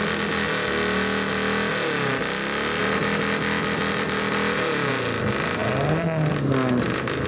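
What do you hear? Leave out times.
Car engine with a loud exhaust revved hard and held at high revs.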